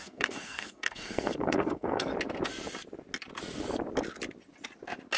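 Cordless drill working at the sheet-metal cover of an old air conditioner to get it off. The sound is faint and comes in several short stretches that cut off abruptly.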